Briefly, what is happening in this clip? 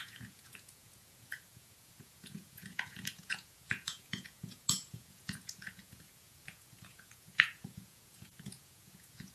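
Plastic spoon stirring thick henna paste in a small glass bowl: faint, irregular wet squelches and clicks of the spoon working the paste against the glass.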